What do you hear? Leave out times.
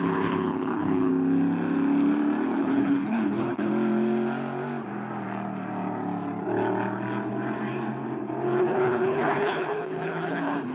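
NHSTRA Modified race car's V8 engine at speed on the oval, its pitch rising and falling over and over as it is driven hard down the straights and lifted into the turns.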